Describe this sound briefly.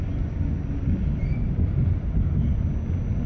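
Steady rumble of a New York City subway car running, steel wheels on rails, heard from inside the car, with a faint steady high tone above it.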